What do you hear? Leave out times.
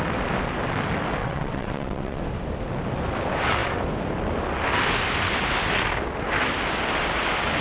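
Loud, steady wind noise on the microphone during a tandem parachute descent under an open canopy.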